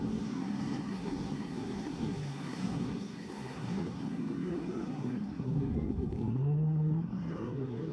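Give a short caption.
Off-road race trucks' engines revving hard, the pitch climbing and dropping again and again as the throttle is worked through the mud.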